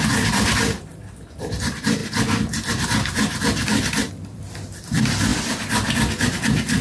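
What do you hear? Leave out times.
Tomato rubbed back and forth on a stainless-steel flat hand grater over a bowl: quick scraping strokes in runs.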